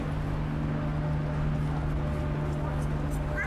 Innstraße, Innsbruck, Österreich - girls talk
girl playing with friendship